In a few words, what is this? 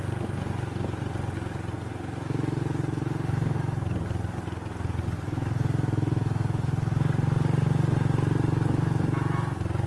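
motorcycle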